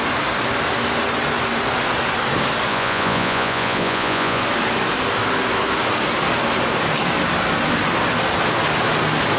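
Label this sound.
noise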